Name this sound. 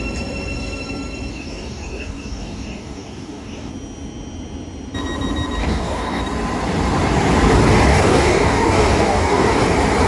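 train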